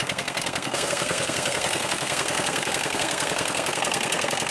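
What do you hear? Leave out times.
A 23 hp Petter diesel engine running steadily with a rapid, even exhaust beat, driving a tube-well pump by belt. Water gushes from the pump's outlet pipe into the tank.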